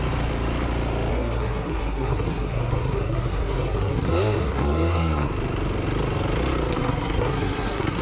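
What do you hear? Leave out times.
Yamaha WR250F four-stroke single-cylinder dirt bike engine being ridden, revving up and down with the throttle.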